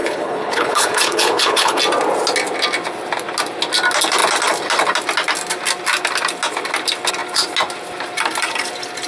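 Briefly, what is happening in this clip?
Ratchet wrench clicking in quick runs as the bolts holding the exhaust manifold heat shield are loosened, with light metal clinks.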